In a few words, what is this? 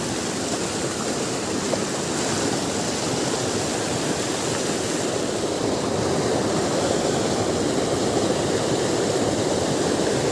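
river rapids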